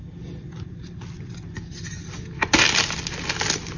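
Block of gym chalk crushed in the hands: a few faint crumbly ticks, then, about two-thirds of the way in, a sudden loud crisp crunch as a lump breaks, followed by about a second of crackling crumble.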